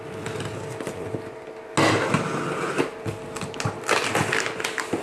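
A knife scraping and slitting packing tape on a cardboard box. A sharp knock comes about two seconds in, followed by irregular scratching and rustling of the cardboard and tape.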